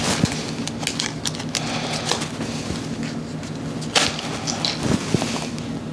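Scattered sharp clicks and taps, about eight in all, the loudest about four seconds in, over a faint steady low hum.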